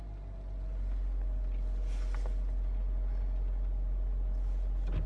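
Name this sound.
car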